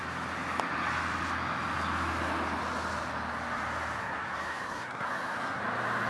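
Parkside PBM 132 B1 petrol lawn mower's 132 cc four-stroke engine running steadily, dipping briefly in level near the end.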